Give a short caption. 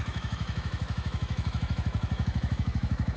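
Jawa 42 2.1 motorcycle's single-cylinder engine idling through its stock dual exhaust, a steady rapid exhaust beat.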